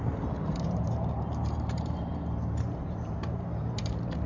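A steady low engine hum, with scattered light clicks from a spinning reel being cranked.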